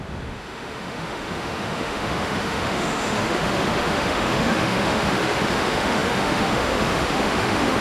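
Rumble of an electric train approaching through a rail tunnel, growing louder for a few seconds and then holding as a steady rushing noise.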